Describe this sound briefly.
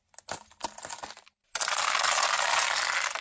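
Car tyre rolling over hard plastic, a scatter of sharp cracks and pops.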